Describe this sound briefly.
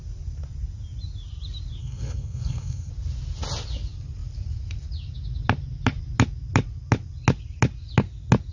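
A hammer driving a small wooden stake into the ground.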